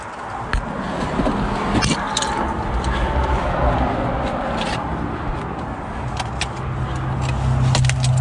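Ice climbing at close range: sharp strikes of an ice tool's pick and crampon points biting into waterfall ice, with climbing gear clinking and jacket rustling against the helmet camera. A low steady hum comes in during the second half.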